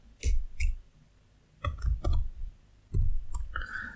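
Computer keyboard keystrokes: three pairs of short clicks, the pairs spaced well over a second apart.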